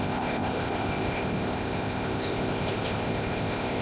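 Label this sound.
river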